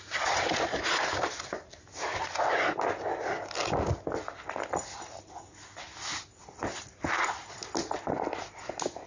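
Pages of thick magazines being turned and handled: irregular papery rustles and swishes, with a dull thump about halfway through.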